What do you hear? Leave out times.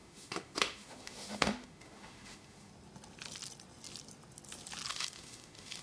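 Bare hands squeezing and packing a veggie-burger mix of veggie ground and breadcrumbs in a bowl: an irregular crackly, squishy rustle.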